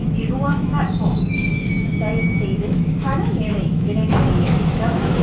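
Bombardier Movia C951 metro train running into a station, heard from inside the carriage as it comes to a stop. A steady low hum runs under a high squeal that glides in pitch about one and a half seconds in, and a louder rush of noise comes near the end.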